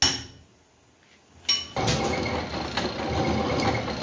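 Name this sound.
lathe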